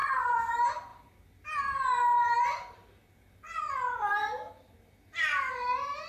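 Domestic cat meowing four times, each meow drawn out to about a second, with short pauses between.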